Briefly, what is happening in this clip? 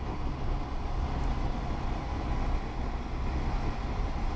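Ride-along recording on a Suzuki motorcycle at about 50 to 70 km/h: a steady, heavy wind rush on the microphone over the drone of the engine, whose faint pitch drifts up and down with the throttle.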